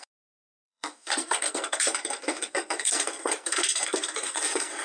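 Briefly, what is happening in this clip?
Young chicks peeping, many short high calls in quick succession, each dropping in pitch, over softer, lower hen clucking.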